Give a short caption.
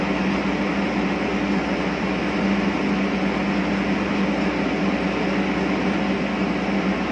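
Ulise silent diesel generator in its soundproof canopy, running steadily at constant speed. A low, even hum carries two steady tones over a hiss, with no change in speed or load.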